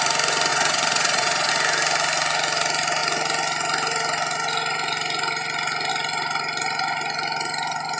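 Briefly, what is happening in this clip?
Modified garden pulling tractor's engine running steadily under load as it drags a weight-transfer sled down the track, its sound gradually fading.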